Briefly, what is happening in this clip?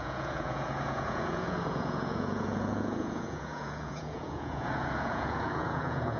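Scania V8 truck engines accelerating past. The engine note climbs again and again through the gears, with short drops in level between pulls.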